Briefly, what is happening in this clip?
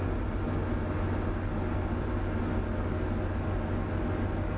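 New Holland C185 compact track loader's diesel engine running steadily, heard inside the cab, as it drives a converted three-point snowblower on standard-flow hydraulics through wet snow. A deep, even hum with several steady tones over it, unchanging throughout.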